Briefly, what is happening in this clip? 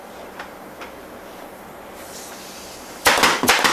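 Pneumatic upholstery staple gun firing staples into a chair's wooden tacking rail.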